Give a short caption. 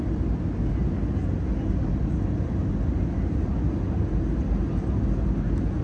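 Steady low rumble of airliner cabin noise, unchanging in level.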